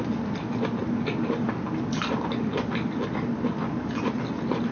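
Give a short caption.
Close-up eating sounds: crunchy bites and chewing of raw cucumber, a steady stream of irregular crisp clicks and wet mouth sounds.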